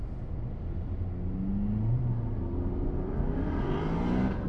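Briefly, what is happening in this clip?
Car engine idling with a steady low rumble, heard from inside the car's cabin.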